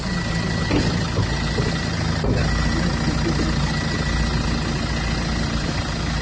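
A steady engine hum, with one sharp knock about two and a half seconds in and a couple of fainter knocks before it.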